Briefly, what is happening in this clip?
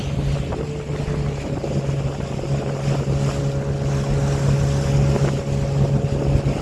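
Hangkai 12 hp outboard motor running at a steady speed, a constant even drone that does not change in pitch.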